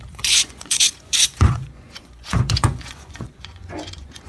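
Socket ratchet clicking in several short rasping bursts while a 10 mm bolt, the cam chain tensioner bolt on a 125 cc ATV engine, is loosened; quieter handling noise follows in the last second or two.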